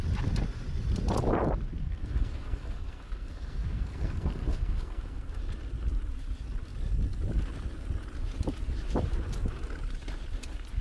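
Mountain bike riding down a dirt singletrack: wind rumbling on the microphone over tyre noise on dirt, with a few knocks and rattles from the bike over bumps, a sharp one about one and a half seconds in and more near the end.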